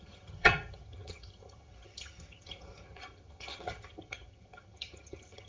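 Close-miked eating sounds: wet chewing, lip smacks and small mouth clicks as oxtail stew is eaten off the bone, with one louder knock about half a second in.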